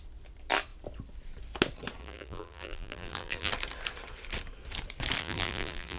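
Close-miked handling of a Burger King paper wrapper and crinkle-cut fries. There is a sharp click about a second in from the plastic ketchup bottle, then from about five seconds in a steady crackle of paper and fries being picked over.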